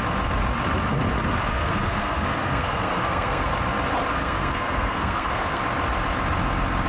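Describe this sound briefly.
Iveco Stralis truck's diesel engine running steadily to drive the hydraulics of its truck-mounted loader crane as the crane unfolds, with the level swelling briefly a couple of times.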